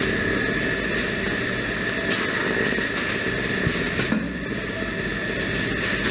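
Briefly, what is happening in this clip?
Automatic rice baling line running: belt conveyors and their electric gear motors make a steady mechanical noise with a constant high whine and a few brief clicks.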